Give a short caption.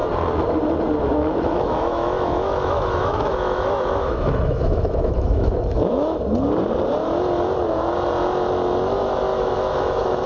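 TORC Pro Light off-road race truck's engine at racing revs, heard from inside the cab.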